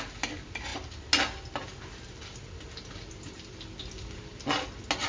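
Spatula scraping and clinking against a stainless steel wok while stir-frying garlic and ginger, over a steady low sizzle. There are several strokes in the first second and a half, a quieter stretch of sizzle only, then a few more strokes near the end.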